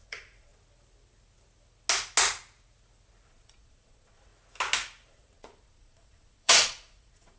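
Plastic snap-fit clips of an MSI GS60 laptop's bottom cover clicking into place as the case is pressed together. The sharp clicks come singly and in quick pairs, with the loudest near the end, and show the cover seating.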